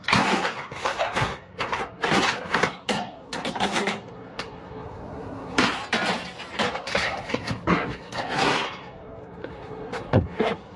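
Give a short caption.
Long lengths of extruded 6063 aluminum clattering and clanking against each other and the cargo floor as they are shoved and arranged in an SUV's cargo area, in repeated bursts of rattling with brief metallic ringing.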